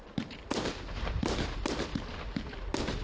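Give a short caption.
Pyrotrade Fire Power 100 (CB38-K100-25), a 100-shot 30 mm firework cake, firing continuously.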